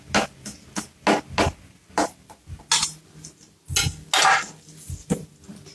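Kitchen knife cutting through raw seitán (wheat gluten) dough in a stainless steel bowl: a run of short scraping strokes against the dough and bowl, about three a second at first and then slower, with one louder, longer scrape about four seconds in.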